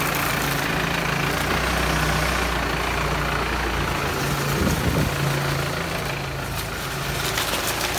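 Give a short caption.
Bull HD96 backhoe loader's diesel engine running steadily at low revs, its pitch shifting up and down a few times as the loader works.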